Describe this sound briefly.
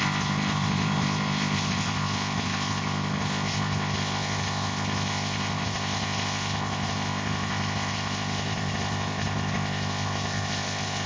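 Farmall tractor engine working hard under load while pulling a weight-transfer sled, holding a steady note that sags slightly in pitch as the sled bears down.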